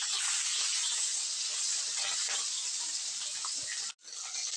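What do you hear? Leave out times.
Fish pieces frying in hot refined vegetable oil in a steel karahi.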